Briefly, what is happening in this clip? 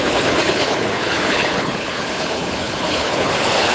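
Double-stack intermodal freight train rolling past: a steady rumble of the well cars with wheels clicking over the rail joints.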